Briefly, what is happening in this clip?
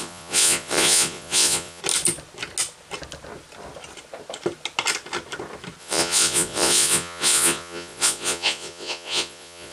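Small metal hand tools clicking as a lock nut is tightened onto a bolt through a 3D-printed plastic slew ring.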